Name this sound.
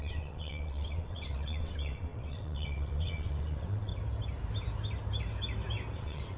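bird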